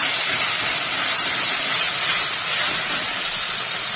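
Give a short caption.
Onion, spice-paste and tomato masala sizzling in hot oil in a kadai, a splash of water just added, as it is stirred and cooked down.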